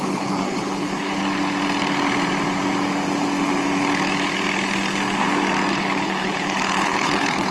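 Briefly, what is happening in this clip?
Helicopter with a tree-trimming saw boom slung beneath it, hovering and moving slowly.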